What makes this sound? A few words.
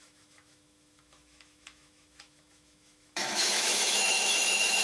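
power saw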